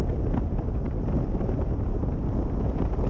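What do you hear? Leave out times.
Wind buffeting the microphone of a camera on a moving vehicle: a loud, steady low rumble with vehicle noise underneath.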